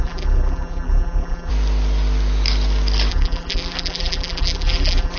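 Clear plastic bag packaging crinkling as it is handled. Scattered crackles grow dense about two and a half seconds in, over a steady low hum.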